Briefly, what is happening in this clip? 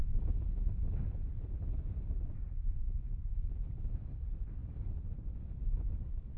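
Wind buffeting the microphone aboard a sailboat under sail, a heavy low rumble.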